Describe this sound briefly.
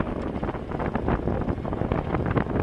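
Wind buffeting the camera's microphone on a moving motorcycle, over the engine and the tyres on a gravel road.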